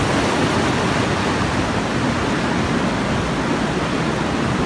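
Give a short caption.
A river in flood rushing and churning through white-water rapids: a steady, even rush of water.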